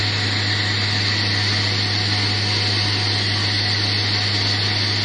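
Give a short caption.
Steady low drone of an MC-130J Commando II's four turboprop engines, heard inside the aircraft in flight.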